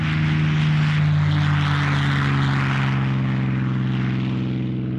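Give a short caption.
Car engine running steadily at speed under heavy wind rush, recorded from a camera on the hood.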